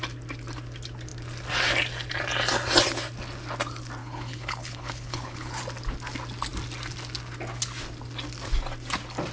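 Small wet, sticky clicks of hands pulling apart a sauce-soaked pot roast sandwich, with mouth sounds of eating, over a steady low hum. About one and a half seconds in comes a breathy hiss lasting a second or so.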